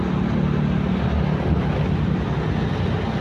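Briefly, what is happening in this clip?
Motorcycle engine running steadily while riding, heard from the rider's seat, with road noise and passing traffic around it.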